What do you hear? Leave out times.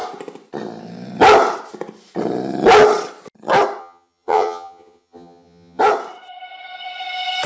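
Large dogs barking with deep barks, from two recordings. The first is a dull, hissy run of quick barks that stops suddenly.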